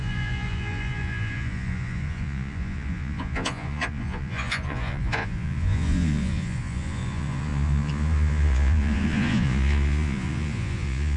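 Steady low rumble of a running vehicle engine, with a few sharp clicks about three and a half to five and a half seconds in.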